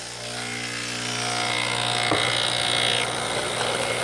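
Breville Barista Express espresso machine's vibration pump humming steadily, with water hissing through it for the first three seconds or so. A single sharp clink about two seconds in.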